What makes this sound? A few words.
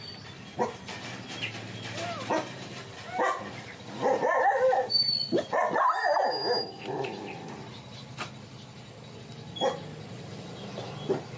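animal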